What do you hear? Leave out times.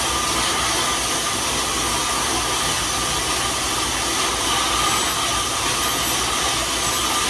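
Road bike tyres spinning on InsideRide rollers, a steady whir as the rider keeps pedalling.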